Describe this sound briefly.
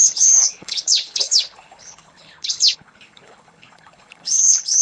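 Female bar-winged prinia (ciblek) calling to males.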